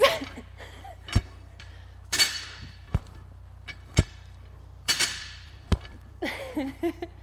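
Lightweight barbell power cleans: the bar knocks down four times, each a short sharp thunk, between quick, forceful exhales from the lifter.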